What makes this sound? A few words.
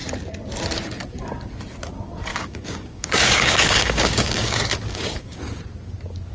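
plastic bag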